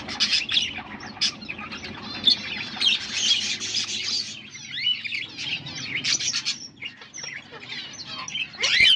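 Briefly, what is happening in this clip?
A flock of budgerigars chirping and warbling almost without pause in rapid, overlapping chatter, with a couple of brief lulls. This is typical of budgies in breeding condition.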